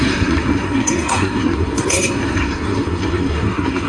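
Kitchen sounds while drinks are being made: a steady low rumble, with two light clinks about a second and two seconds in.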